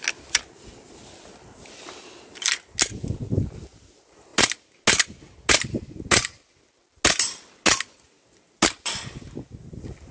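Airsoft Glock-style gas pistol fitted with an underbarrel gas-shell shotgun being fired: a few light handling clicks, then about nine sharp single shots at uneven intervals, starting about two and a half seconds in.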